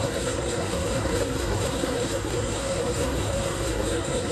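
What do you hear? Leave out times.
Probatone P12 Series 2 12 kg drum coffee roaster running steadily: a constant machine drone of drum and fans under the dry, rasping rush of coffee beans tumbling in the drum.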